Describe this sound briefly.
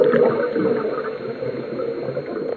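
Scuba diver's regulator breathing underwater.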